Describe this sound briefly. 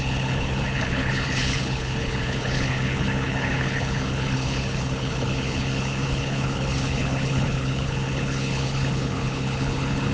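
A motorboat's engine running at a steady speed, with water rushing and splashing along the hull as the boat moves across choppy lake water.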